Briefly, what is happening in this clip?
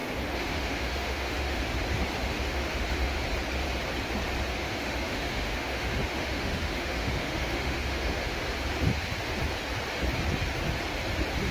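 Wind buffeting the microphone: a steady rushing noise with a low rumble underneath.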